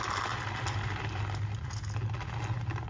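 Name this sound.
crinkling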